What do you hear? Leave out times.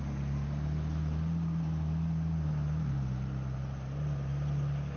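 Ferrari 458's 4.5-litre V8 running at low revs as the car moves slowly in street traffic.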